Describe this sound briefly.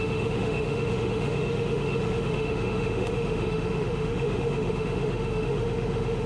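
2002 Cadillac Escalade V8 idling just after a cold start, heard at the tailpipe.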